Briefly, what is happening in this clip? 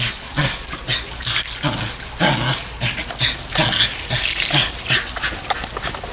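A dog making short, irregular vocal sounds with sharp clicks between them as it goes after the spray from a garden hose.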